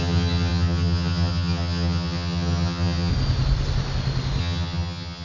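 DJI Avata FPV drone in flight: a steady low rumble with a faint high motor whine that slowly falls in pitch. Near the end the rumble drops away and a louder, higher whine starts.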